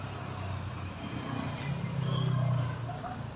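A motor vehicle's engine humming low and steady, growing louder for about a second near the middle before easing off again.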